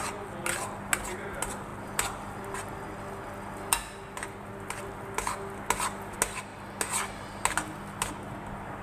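Steel spatula scraping and clinking against a stainless steel kadhai while stirring a thick, cooking besan and coriander mixture, with irregular scrapes and taps about one or two a second. The mixture has cooked down until it is starting to leave the sides of the pan.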